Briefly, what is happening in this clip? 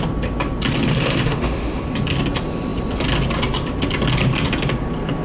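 Typing on a computer keyboard: irregular bursts of keystrokes.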